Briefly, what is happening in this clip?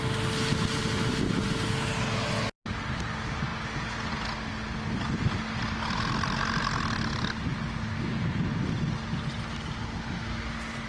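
Combine harvesters running while harvesting: a steady engine and threshing-machinery drone.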